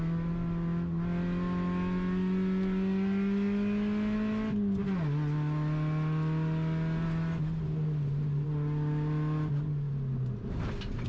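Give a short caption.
Honda Civic EG4's four-cylinder engine running hard under load, heard from inside the cabin. The engine note climbs slowly.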